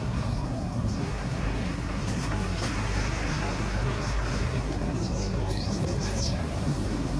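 Steady low hum of the Isuzu Journey bus's 6HE1 inline-six diesel idling, heard from inside the cabin. Birds chirp briefly a few times outside.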